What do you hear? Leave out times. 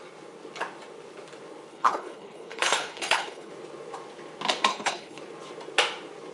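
Hard plastic parts of a personal drip coffee filter clicking and clattering against a glass mason jar and the countertop as they are handled and fitted together: irregular knocks and taps over a steady low hum.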